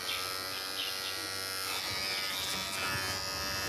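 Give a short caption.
A few faint high chirps.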